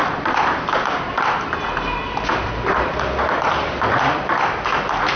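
Continuous table tennis rally: the ball clicks alternately off the table and the paddles, about four clicks a second, in a steady rhythm. One player drives forehand topspins crosscourt while the other blocks.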